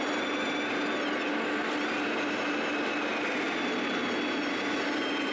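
Radio-controlled scale model trucks running: a steady mechanical drone with several high whines that shift slightly in pitch.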